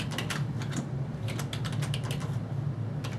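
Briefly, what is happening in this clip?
Typing on a computer keyboard in irregular runs of keystrokes over a steady low hum.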